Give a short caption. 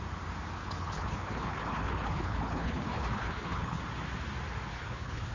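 Road traffic: a steady low rumble.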